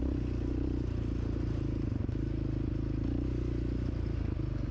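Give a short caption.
ATV engine running as the quad is ridden along a dirt trail, with clatter and scraping from the machine over rough ground.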